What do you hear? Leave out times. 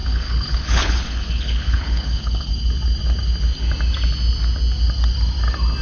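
Insects buzzing steadily in high thin tones over a low rumble.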